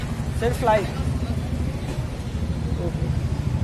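Steady low rumble of street traffic, with a brief snatch of voices about half a second to a second in.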